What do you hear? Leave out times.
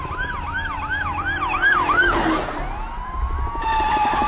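Police siren sounding.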